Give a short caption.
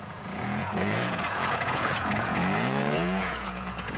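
Trials motorcycle engine revving in blips as the rider works over rocks, its pitch climbing and falling with the throttle.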